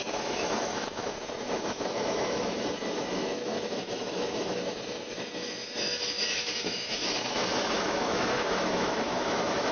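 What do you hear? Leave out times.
Homemade small turbojet engine.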